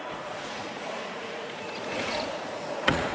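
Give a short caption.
Rocker mini BMX riding fast around a skatepark bowl, its tyres making a steady rolling noise.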